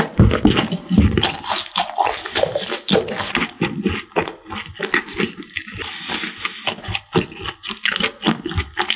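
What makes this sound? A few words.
chewing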